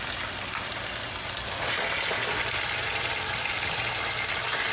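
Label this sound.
frying food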